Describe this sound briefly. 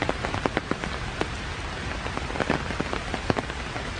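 Steady rain: a continuous hiss dotted with a dense patter of individual drops.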